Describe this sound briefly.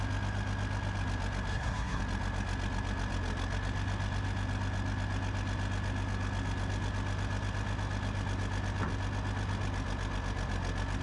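Caterpillar 977K track loader's diesel engine running at high revs with a whine riding on it.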